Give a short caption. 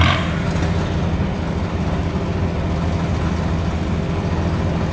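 Tractor engines running steadily with a low hum.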